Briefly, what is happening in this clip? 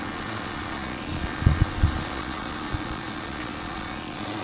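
Pen-style rotary tattoo machine running with a steady hum while shading, with a few short low knocks of handling scattered through.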